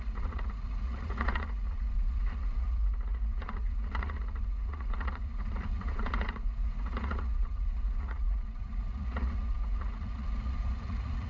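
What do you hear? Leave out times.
Light aircraft taxiing on a grass airstrip.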